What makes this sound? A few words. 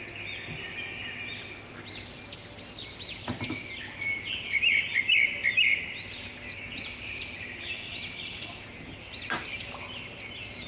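bird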